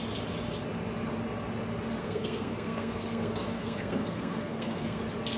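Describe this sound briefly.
Cold water running from a tap into a sink, rinsing excess separating solution off plaster-filled denture flasks.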